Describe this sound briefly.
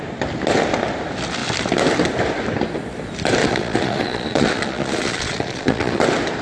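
Fireworks going off across the city.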